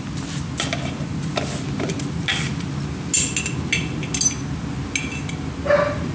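Metal tongs clinking and tapping against a glass jar as it is picked up and handled, a series of sharp clinks over a steady low background hum.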